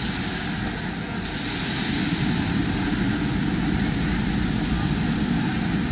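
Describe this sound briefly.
Steady background noise.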